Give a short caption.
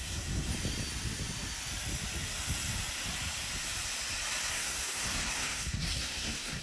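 Steam locomotives Royal Scot 46100 and Britannia 70000 giving off a loud, steady hiss of steam.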